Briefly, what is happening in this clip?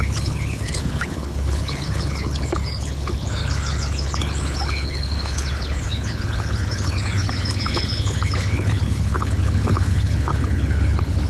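Wild birds at a lakeside.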